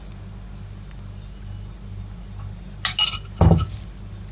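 A metal utensil clinks a few times against a glass mixing bowl with a short ring about three seconds in, followed by a single dull thump. A faint low hum sits underneath.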